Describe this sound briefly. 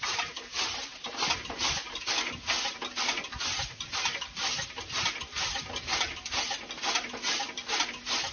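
Hand-cranked chaff cutter with a large iron flywheel chopping straw for fodder.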